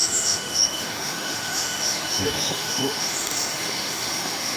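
Insect chirping in a steady, even pulse, about three high chirps a second, with a brief faint voice in the middle.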